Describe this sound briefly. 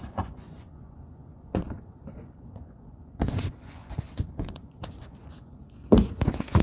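Handling noise close to a phone's microphone.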